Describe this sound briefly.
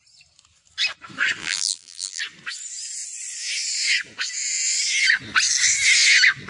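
Long-tailed macaques screaming, high-pitched and wavering.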